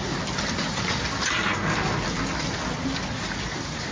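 Steady hiss of rain, with a single sharp knock about one and a half seconds in.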